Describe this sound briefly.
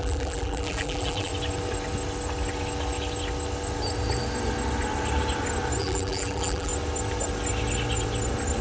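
Outdoor bush ambience through a fixed camera's microphone, under a steady electrical hum. There is a low rumble, scattered faint soft chirps, and a faint, high, rapid pulsing throughout.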